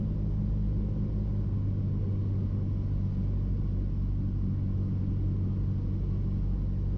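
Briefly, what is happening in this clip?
Cessna 172's piston engine and propeller droning steadily, heard from inside the cockpit while the aircraft descends on approach to land.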